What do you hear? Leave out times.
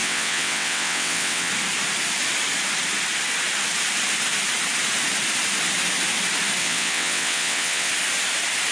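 PDQ LaserWash touchless car wash's high-pressure water jets spraying a car, a loud, steady hiss of water.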